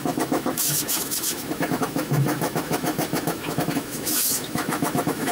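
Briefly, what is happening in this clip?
Pencil scratching faintly on drawing paper in short, quick sketching strokes.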